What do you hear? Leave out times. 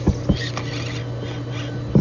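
Axial SCX24 mini RC crawler driving over a log crossing. Its electric motor and gears whine in two short bursts of throttle as it climbs, and its tires and chassis click and knock against the logs.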